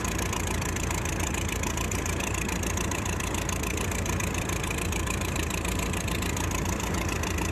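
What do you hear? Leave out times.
Antique tractor engine running steadily under plowing work. Near the two-thirds mark the sound breaks off for an instant and comes back slightly louder.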